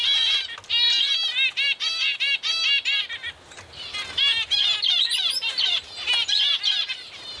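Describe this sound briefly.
A mixed flock of small aviary birds chirping and twittering, many rapid high calls overlapping without a break.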